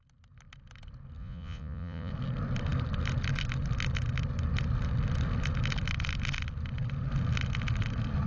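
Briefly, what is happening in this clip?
Mountain bike riding over a rough forest track, heard from on the bike. There is a steady low rumble of wind and tyres, with constant rattling clicks from the bike.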